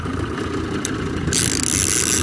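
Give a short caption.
Boat engine running steadily.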